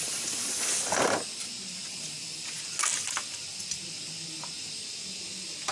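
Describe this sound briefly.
A machete striking earth and brush in about a dozen sharp, irregularly spaced chops, over a steady high drone of jungle insects.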